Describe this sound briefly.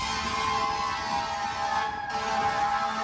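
Fire truck's siren wailing as the rig comes in, its pitch sliding slowly down and back up.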